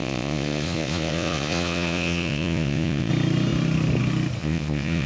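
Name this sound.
motorcycle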